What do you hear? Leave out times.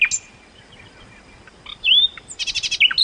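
Nightingale singing.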